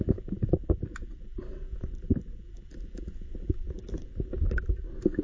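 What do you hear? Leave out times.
Water splashing and sloshing with irregular knocks and low rumbling.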